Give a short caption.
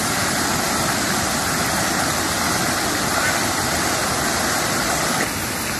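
Many fountain jets spraying and splashing into a shallow pool.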